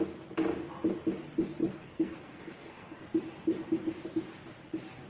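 Marker pen writing on a whiteboard: a run of short, irregular squeaky strokes, a few a second, as letters are formed.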